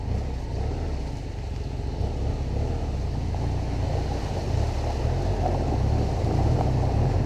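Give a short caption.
Big adventure motorcycle's engine running as the bike is ridden, throttle rising and easing, with a steady low rumble.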